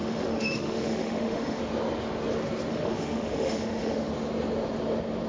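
SMW traction elevator car travelling in its shaft: a steady rumble with a constant low hum, and a brief high tone about half a second in.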